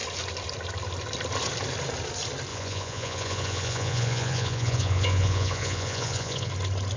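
A spoon stirring potatoes and meat through a thick curry in a metal pot, with faint scrapes and clicks, over a steady low rumble that grows louder a little past the middle.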